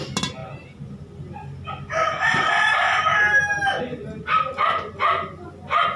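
A rooster crowing once, a long call about one and a half seconds in, followed by several short calls.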